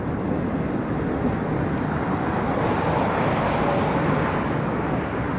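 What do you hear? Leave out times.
Passenger train coaches rolling across a rail bridge.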